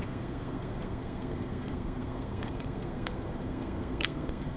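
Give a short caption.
Mechanical watch ticking rapidly and evenly.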